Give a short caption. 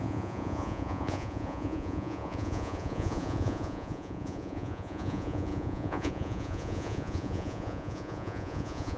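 Mercedes-Benz Citaro C2 Hybrid Euro 6 city bus running.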